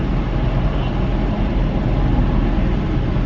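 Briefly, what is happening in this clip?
Car engine idling, heard from inside the cabin as a steady low hum and rumble.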